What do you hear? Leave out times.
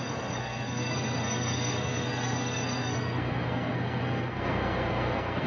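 Steady drone of running ship's machinery with a constant low hum.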